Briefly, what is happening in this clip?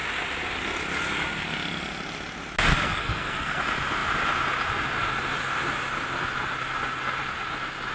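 Street traffic heard from a moving motorcycle: a steady low engine hum with road and traffic noise.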